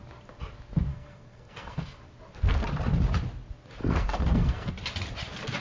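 Two dogs play-fighting: several short bursts of growling and scuffling, the loudest about two and a half and three and a half seconds in.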